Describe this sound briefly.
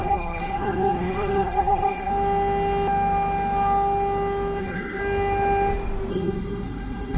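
CNC router spindle at 24,000 rpm cutting metal with a 6 mm single-flute end mill: a steady high whine with overtones.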